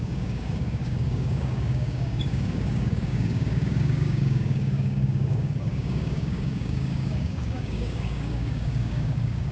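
Street traffic: car and motorcycle engines running in a slow-moving queue, a steady low hum that swells a little around the middle, with indistinct voices of people around.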